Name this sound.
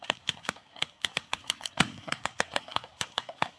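fireworks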